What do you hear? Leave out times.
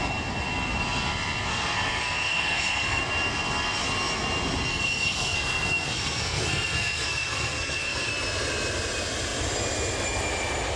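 Jet engines of an Airbus A320-family airliner on a wet runway.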